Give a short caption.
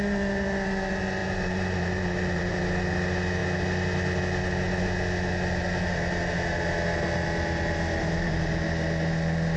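2015 BMW S1000RR's inline-four engine at high revs, heard onboard with wind rush.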